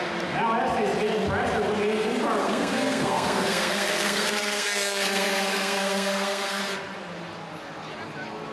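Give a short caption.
Engines of several compact stock cars racing on an oval track, their pitch rising and falling as they pass.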